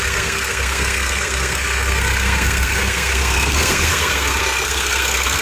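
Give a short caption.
Rough-terrain forklift's engine running as it moves in and lifts a car.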